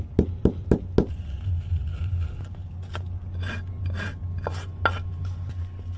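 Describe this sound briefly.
Sharp clicks and taps of hand work with shoemaking tools on a layered shoe sole.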